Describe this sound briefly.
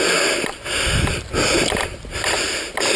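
A mountain biker breathing hard in rapid, repeated breaths while riding, with a few sharp clicks and knocks from the bike.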